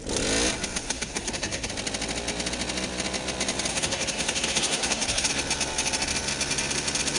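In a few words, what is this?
moped engine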